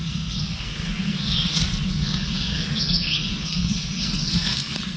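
Woodland songbirds chirping and trilling over a steady low rumble.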